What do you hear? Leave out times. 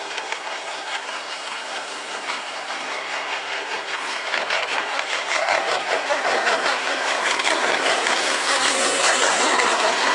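Model trains running on a garden railway, their wheels clattering rapidly over the track. It grows louder and fades several times as trains pass close by.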